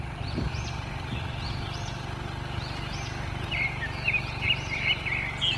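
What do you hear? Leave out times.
Birds calling in scattered bursts of quick, high chirping notes over a faint, steady low hum.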